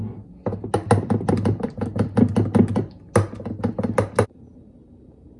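A spoon beating baking soda into thick lentil batter, clicking rapidly against the side of the bowl at several strokes a second: a run of about two and a half seconds, a short pause, then about a second more.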